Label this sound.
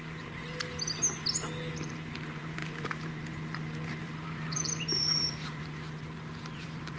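bird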